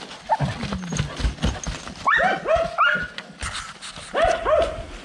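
A dog barking in quick groups of two to four barks, starting about two seconds in, with a few low thumps before the barking begins.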